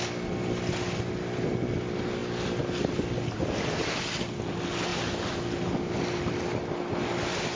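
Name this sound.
motorboat engine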